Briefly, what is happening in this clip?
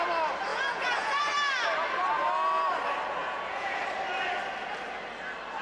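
Raised voices calling out in an arena hall, higher-pitched than the commentary, coming and going over a steady background of hall noise.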